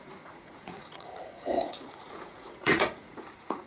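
A glass tea mug set down on a ceramic saucer with a sharp clink about three seconds in, a second lighter knock right after it, amid quiet eating sounds.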